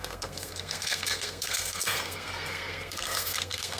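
Clear plastic packaging crinkling and paper sticker sheets rustling as they are slid out and handled. The crackles come quickly one after another, with a smoother sliding rustle a little past the middle.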